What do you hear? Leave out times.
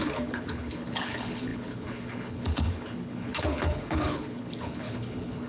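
Chicken broth being ladled into a plastic container: liquid dripping and pouring, with a few sharp knocks of the ladle against the pot and container. A steady low hum runs underneath.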